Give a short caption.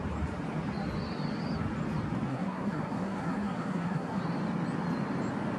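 Steady outdoor city background noise, an even rush that grows slightly louder.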